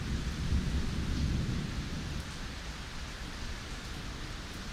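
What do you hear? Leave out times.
Steady rain falling during a thunderstorm.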